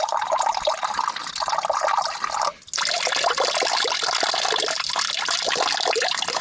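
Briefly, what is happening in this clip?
Thin stream of spring water running from a fountain spout and splashing into a stone trough.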